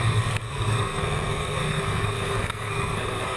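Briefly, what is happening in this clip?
Race car engine running at speed, recorded on board the car, with wind and road noise over the microphone. The engine note swells and eases a few times as the car goes round the track.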